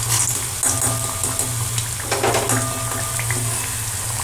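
A slotted metal spoon knocking and scraping against an aluminium kadai as fried dumplings are lifted out of hot oil, with a few sharp clinks, the loudest about a second in, some leaving a brief ring. The oil bubbles faintly underneath, over a steady low hum.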